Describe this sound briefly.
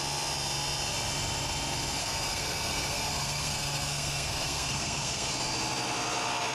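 A power tool running steadily and loudly.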